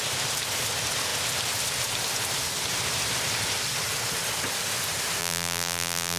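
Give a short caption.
Heavy rain mixed with hail falling hard, a dense steady hiss of drops and hailstones striking surfaces, driven by the jugo wind.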